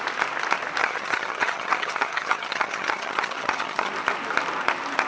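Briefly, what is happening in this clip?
Crowd applauding: dense, steady clapping of many hands.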